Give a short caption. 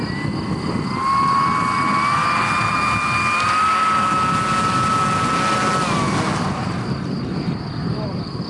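Propeller motor of a radio-controlled seaplane whining as it taxis on the water, its pitch stepping up and sliding down with the throttle.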